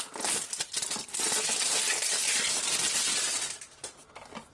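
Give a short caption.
Packaging of a blind-box figure being unwrapped and opened.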